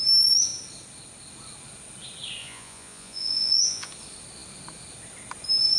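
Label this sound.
magpie-robin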